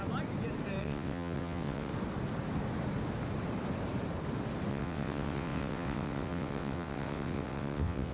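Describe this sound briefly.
Loud, steady rush of whitewater rapids heard close to the water from a kayak.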